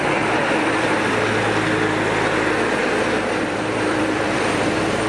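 A vehicle engine running steadily: a constant low drone with an even hum under it.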